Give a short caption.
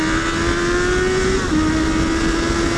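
Suzuki Bandit 600's inline-four engine and exhaust pulling hard through the gears. The pitch climbs, drops sharply at each gear change and climbs again, about half a dozen times.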